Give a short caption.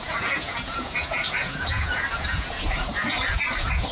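A large flock of domestic ducks quacking and chattering continuously as they are herded along.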